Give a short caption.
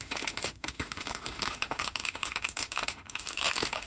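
Clear plastic shrink wrap on a small trading-card binder crinkling and crackling as fingers work it open.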